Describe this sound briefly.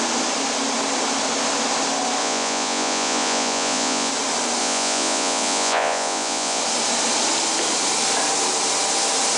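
A steady, loud rushing noise, like an air blower or shop machine running.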